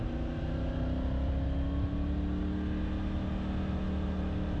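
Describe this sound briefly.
Triumph Tiger 900 Rally Pro's three-cylinder engine running under way, its revs rising and falling several times as the bike is ridden.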